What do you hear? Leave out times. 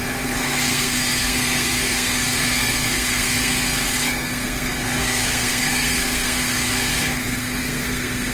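Hot air rework station blowing a steady hiss, with a low steady hum beneath, as it reflows solder to seat a replacement tantalum capacitor on a logic board.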